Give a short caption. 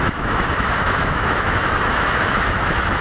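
Steady road and wind noise of a vehicle travelling at highway speed on the interstate.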